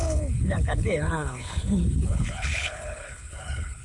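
A man's voice talking during the first second and a half, over a steady low rumble.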